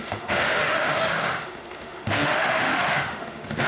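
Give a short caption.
Hand-held stick blender with a metal shaft puréeing cooked cauliflower into mash.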